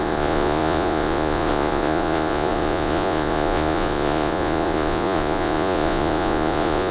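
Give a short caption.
Ural Retro sidecar motorcycle's boxer-twin engine working hard at about 60 mph with a passenger in the sidecar, with wind and road noise.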